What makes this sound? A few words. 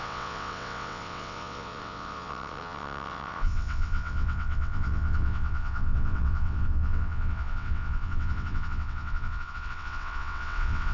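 tractor engine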